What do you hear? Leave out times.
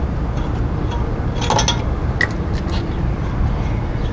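Lug nuts being spun off a car wheel by hand.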